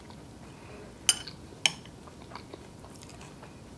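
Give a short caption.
Metal spoon stirring and scooping soggy cereal in a glass bowl.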